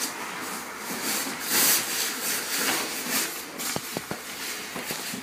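A black plastic bag rustling in uneven surges as hands rummage through it, with a few sharp clicks about four seconds in.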